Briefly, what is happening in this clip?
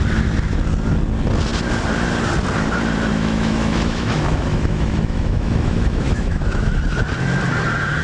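KZ-class racing kart's 125cc two-stroke engine at race pace, heard from the driver's seat: the revs rise and fall through corners and gear changes.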